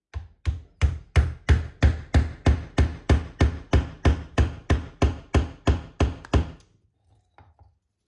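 A mallet tapping a thin wooden stick down into a hole drilled in a slab of log, with about twenty even blows at roughly three a second. The blows stop about seven seconds in, leaving only faint handling.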